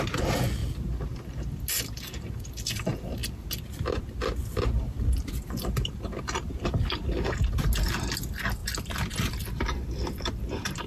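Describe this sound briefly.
Close-up chewing and crunching of crispy fried chicken wings: scattered crackles and wet mouth sounds.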